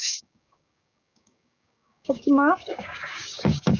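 Video-call audio: a short hiss, then about two seconds of complete silence, then a participant's microphone opens onto background noise, a voice and a few sharp clicks or knocks.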